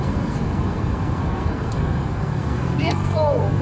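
Steady low rumble of background road traffic with a faint engine hum, and a brief voice with a rising and falling pitch about three seconds in.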